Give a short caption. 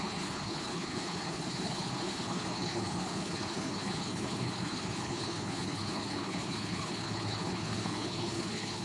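City traffic noise, a steady rumble of distant road vehicles, picked up through a sound-mirror listening horn.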